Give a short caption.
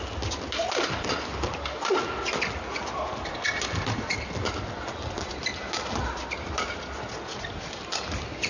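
Badminton rally.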